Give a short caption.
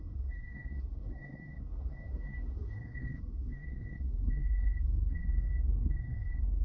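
Car cabin of a Toyota Tank during parking.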